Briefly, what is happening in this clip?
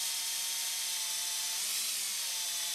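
Porter-Cable cordless drill's motor whining as it drills pilot holes into wood.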